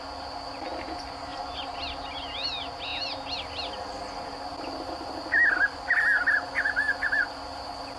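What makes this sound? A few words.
songbird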